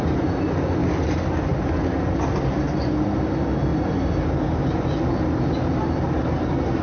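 City bus engine and road noise heard from inside the cabin as the bus drives: a steady low rumble.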